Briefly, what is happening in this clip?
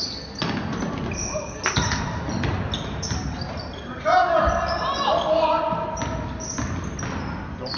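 Basketball being dribbled on a hardwood gym floor, with indistinct voices calling out in the echoing hall.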